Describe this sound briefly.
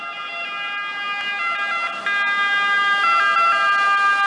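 Water ambulance's siren, stepping back and forth between pitches, growing steadily louder as the boat approaches and sweeps past.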